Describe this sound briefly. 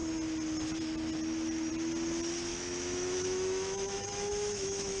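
Racing motorcycle engine held at high revs, with wind rushing over the onboard camera.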